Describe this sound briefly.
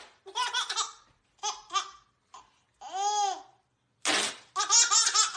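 A baby laughing in repeated high, squealing bursts.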